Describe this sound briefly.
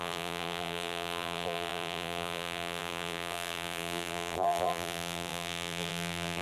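Freshly added chopped spinach sizzling gently in oil with sautéed onions in a clay pot, while a wooden spatula stirs and scrapes the greens.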